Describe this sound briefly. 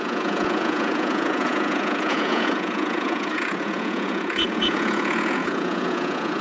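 Steady engine-like running noise as the miniature toy tractor drives along, with a few faint clicks.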